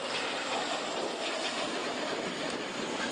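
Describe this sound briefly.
Twin-engine turboprop airliner at takeoff power. Its engines and propellers run loud and steady as it rolls down the runway, lifts off and climbs away.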